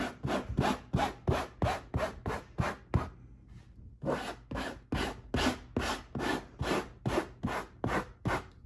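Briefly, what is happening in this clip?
Metal-bladed pet hair remover scraped repeatedly across a fabric upholstered chair seat, raking up pet hair.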